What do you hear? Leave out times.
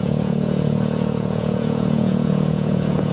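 Suzuki Satria FU 150cc single-cylinder four-stroke motorcycle engine in a homemade buggy, running steadily at a fairly even speed while driving.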